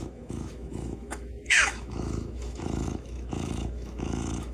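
Domestic cat purring in a rough rumble that pulses about twice a second, with one loud, short high cry falling in pitch a little under two seconds in.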